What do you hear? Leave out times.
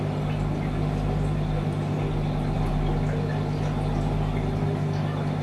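Steady low hum of a small motor or pump, with faint scattered ticks.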